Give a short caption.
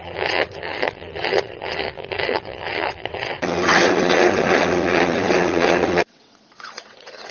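Close-miked eating of a white chalky substance.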